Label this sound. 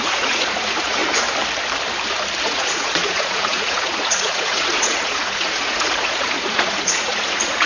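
stream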